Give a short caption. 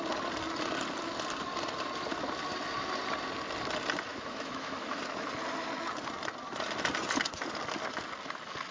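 Lectric XP 3.0 e-bike riding over a rocky desert trail: the rear hub motor whines steadily under the tyres crunching on gravel.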